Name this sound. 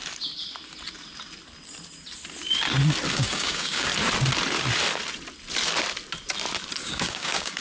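footsteps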